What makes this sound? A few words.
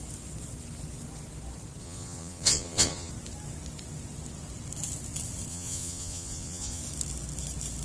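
grilling fish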